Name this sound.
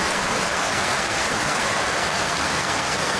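rain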